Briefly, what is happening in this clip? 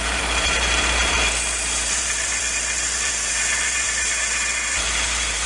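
Narrow-belt sander running and sanding a wooden tool handle, a steady machine whir with a gritty grind.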